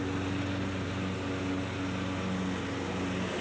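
A steady mechanical hum made of several held low tones, some of them pulsing slightly, over a faint hiss.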